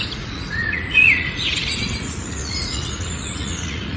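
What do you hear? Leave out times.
Small songbirds singing.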